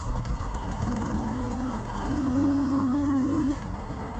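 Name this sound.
dirt bike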